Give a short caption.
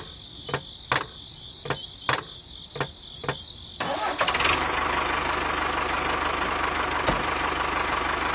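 Steady tractor engine sound running.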